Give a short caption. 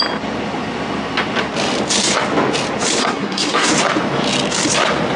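Restaurant kitchen clatter: a couple of sharp clinks of utensils on crockery, one with a short ring.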